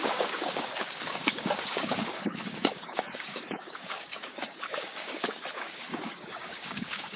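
Rustling and light clicking as a crab is grabbed from wet ground and dropped into a plastic bag, over a steady high-pitched chorus of night insects.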